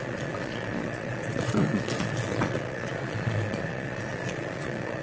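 Raw hake pieces being handled and laid out, with soft wet squishing and patting. There is a sharp knock about one and a half seconds in, then a few lighter taps over the next two seconds.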